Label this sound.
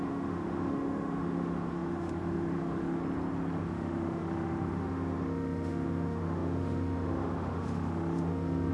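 boat engine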